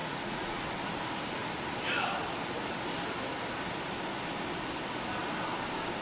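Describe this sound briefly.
A steady, fairly loud rushing hiss, like a fan or a noisy microphone.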